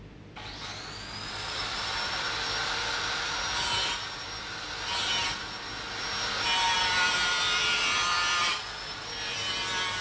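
Off-screen power tool: its motor starts about half a second in with a rising whine, then runs with a rasping, scraping noise that grows and fades several times, as if the tool is working material. It drops briefly about eight and a half seconds in and then starts again.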